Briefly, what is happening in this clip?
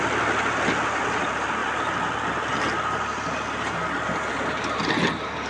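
Tractor engine running steadily as it drives a rotary tiller working the soil.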